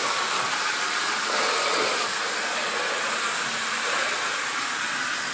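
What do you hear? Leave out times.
OO-gauge model railway wagons rolling along the track: a steady rushing hiss of small wheels on the rails, with a few light clicks now and then.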